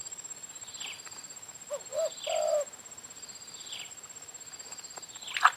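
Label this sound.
dove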